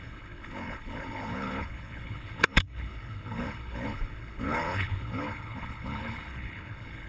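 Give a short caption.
GasGas dirt bike engine revving up and down as it rides a rough wooded trail. Several sharp knocks and clatters cut through it.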